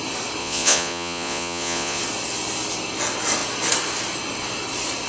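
Kerosene heater's shutoff mechanism being worked: a sharp click about a second in, then soft rubbing and knocking, and another click near the end, over a steady faint hiss.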